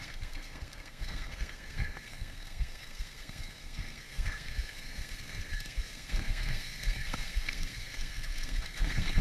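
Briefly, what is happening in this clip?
Mountain bike ridden fast along a dry, leaf-strewn dirt trail: tyres rolling over leaves and dirt, and the bike knocking and rattling over bumps. Wind buffets the microphone throughout.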